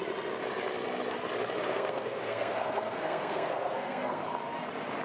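Bell AH-1S Cobra attack helicopter making a low pass: steady rotor chop and engine noise, growing a little louder about two and a half seconds in.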